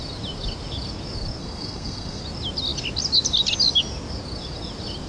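Small birds chirping in quick, high calls, busiest about two and a half to three and a half seconds in, over a steady high insect hum and background hiss.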